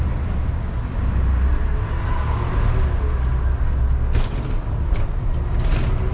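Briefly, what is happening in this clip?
Car driving along a city street: a steady low rumble of road and engine noise, with sharp clicks and creaks scattered through it.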